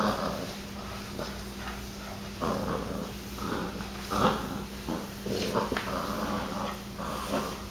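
A small puppy play-growling as it bites and tugs at a plush toy, in short, uneven spurts.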